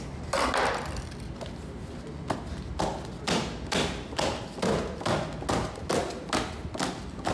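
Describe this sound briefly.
Aerosol spray-paint can hissing in spurts as paint is sprayed onto a canvas.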